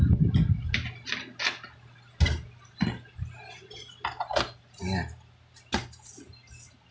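Bleach pouring from a plastic bottle into a jar, stopping about half a second in. Then a run of separate clicks and knocks as the electrode cap is put into the jar and screwed on.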